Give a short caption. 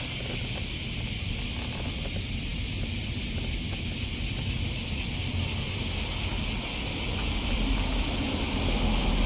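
Steady high-pitched hiss.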